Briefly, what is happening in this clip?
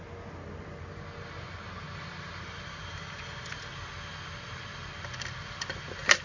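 Mechanical clicks from handling a Becker cassette player adapter and its car radio.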